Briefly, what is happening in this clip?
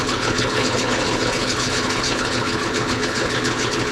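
Electric meat grinder running steadily with a constant motor hum while grinding raw pork.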